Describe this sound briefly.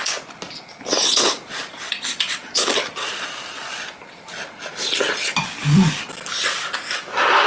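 Slurping and chewing of hot, spicy beef and radish soup (sogogi-muguk) from a spoon.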